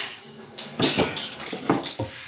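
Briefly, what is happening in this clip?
Wood being worked by hand with a tool: irregular scraping, sawing-like strokes, a quick run of them.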